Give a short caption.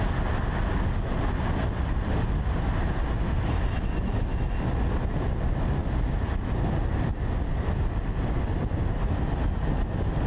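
Steady rush of wind on the microphone of a camera mounted on a moving motorcycle, mixed with the bike's running and passing road traffic.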